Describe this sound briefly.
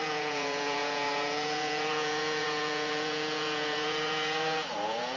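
Chainsaw running at full throttle while cutting into a durian tree's wood, its engine note steady and high.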